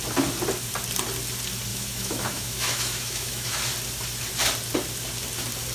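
Diced onions and green bell peppers, already soft and translucent, sizzling in oil in an enameled cast-iron Dutch oven, with scattered crackles and pops. A steady low hum runs underneath.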